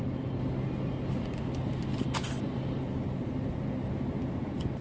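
Steady low hum and rumble of supermarket background noise, with one short click or crinkle about two and a half seconds in.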